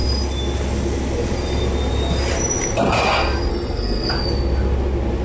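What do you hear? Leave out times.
Steady low hum of kitchen equipment.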